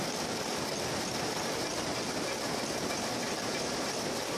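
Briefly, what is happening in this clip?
Many shuttleless towel looms running together in a weaving shed: a steady, dense mechanical clatter with no let-up.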